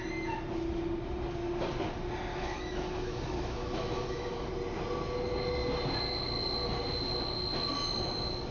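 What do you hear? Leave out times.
Meitetsu Chikkō Line electric train running, heard from aboard.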